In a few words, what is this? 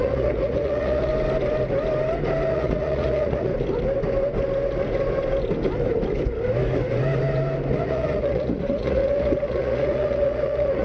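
car engine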